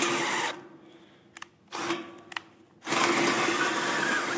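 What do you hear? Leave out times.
Electric drill with a quarter-inch bit boring through a trailer's hard sheet metal, running in three long spells with short pauses and a couple of quick blips of the trigger between them.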